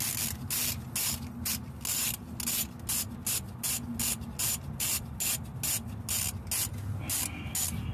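Hand ratchet being swung quickly back and forth to loosen an alternator bracket bolt, each return stroke a short burst of pawl clicks, about two to three bursts a second.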